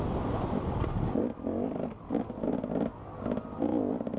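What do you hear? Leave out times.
Enduro motorcycle engine at race pace on a dirt track, revving up and down through the gears, with several brief drops where the throttle is shut off.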